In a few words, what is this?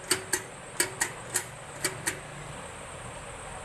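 clicks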